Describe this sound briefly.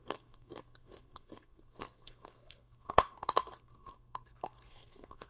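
A hard piece of edible clay being bitten and chewed.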